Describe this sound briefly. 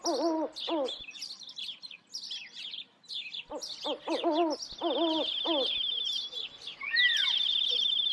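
Birds calling: a high, even trill repeated several times.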